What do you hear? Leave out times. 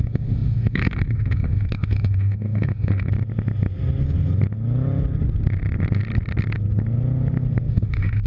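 Subaru Impreza WRX STI rally car's turbocharged flat-four engine working hard through a run on snow, its pitch climbing repeatedly under acceleration and dropping between gears.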